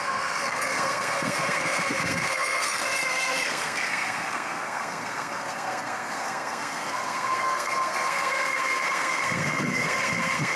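Small RC catamaran's electric motor and propeller whining at speed, getting louder as the boat runs close about two to three seconds in and again around nine seconds in.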